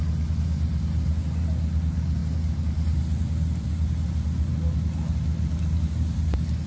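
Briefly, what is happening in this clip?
Pot of water with fettuccine at a rolling boil, bubbling and crackling.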